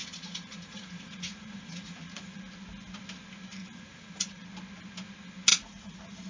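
Scattered small clicks and ticks from a freshly lit Trangia Mini alcohol stove as it heats, with a sharper click about four seconds in and the loudest one about five and a half seconds in, over a steady low hum.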